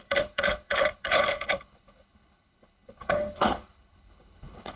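Metal PL-259 antenna plug being unscrewed from the radio's rear socket: sharp metallic clicks about three a second for the first two seconds, then a single louder ringing clink about three and a half seconds in as the freed plug is set down, with a few faint ticks near the end.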